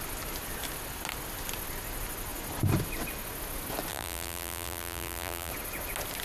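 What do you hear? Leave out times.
Leather-gloved hand picking prickly pear fruit off the cactus: a few sharp clicks and two short dull knocks as the fruit is grasped and snapped off, over a faint outdoor hush.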